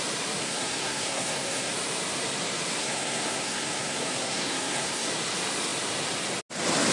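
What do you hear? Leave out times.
Waterfall pouring over a rock ledge into a pool: a steady rushing of water.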